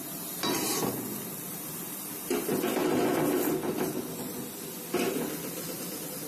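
Spatula scraping and knocking in a frying pan as the cooked mashed-potato filling is scooped out onto a plate: a few separate knocks and a longer scrape in the middle, over a steady hiss.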